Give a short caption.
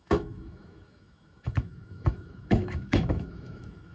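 A fork and pieces of cooked chicken knocking and tapping against a paper plate and container while the chicken is moved onto the plate: a string of sharp knocks.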